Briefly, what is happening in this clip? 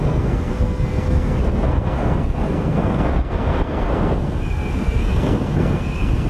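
Wind rushing and buffeting over the microphone of a helmet-mounted GoPro Hero 3+ in a more open case, on a moving motorcycle: a loud, steady rush heaviest in the low end.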